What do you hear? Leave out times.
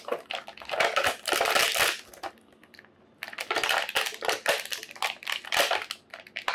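Stiff plastic blister packaging crackling and crinkling as an action figure and its parts are pulled out of the box tray, in several bursts with short pauses between them.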